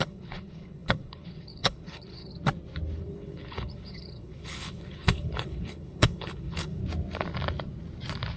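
Hand digging knife stabbing and cutting into grassy turf and soil: irregular sharp snaps and clicks of blade and roots, with a longer scrape about four and a half seconds in as a plug of earth is dug out.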